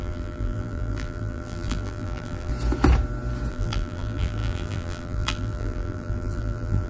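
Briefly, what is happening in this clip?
Steady low hum with a faint steady whine, broken by a few scattered sharp clicks.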